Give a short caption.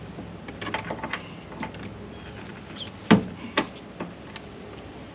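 Clicks and knocks from a loader cab's windshield frame and its bolts being handled while the windshield is fitted.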